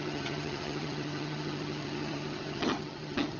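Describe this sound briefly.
A heavy diesel farm machine's engine running steadily under load while a grain wagon is hauled along a rough track.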